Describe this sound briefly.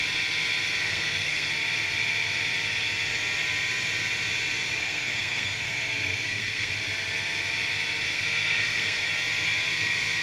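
Polaris Indy two-stroke snowmobile engine and track running steadily at trail cruising speed, heard from on board, with small dips and rises in pitch as the throttle eases and picks up.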